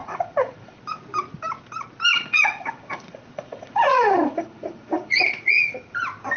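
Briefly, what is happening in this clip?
Three-week-old Standard Schnauzer puppies whimpering and squealing in short, high-pitched cries that slide in pitch.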